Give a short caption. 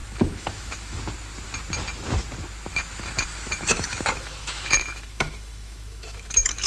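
Glass and crockery clinking.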